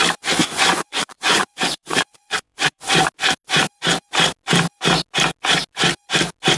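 Knife scraping the soaked tripe's inner lining in quick, faint repeated strokes, about four a second. The lining, softened by hours in salt and flour, is coming away easily.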